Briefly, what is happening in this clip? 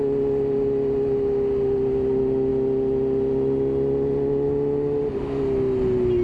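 Kawasaki Ninja H2's supercharged inline-four engine running at steady revs while riding.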